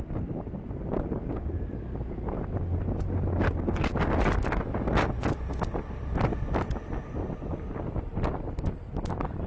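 Wind buffeting the microphone over a steady low rumble of street traffic, with a cluster of sharp clicks and knocks in the middle.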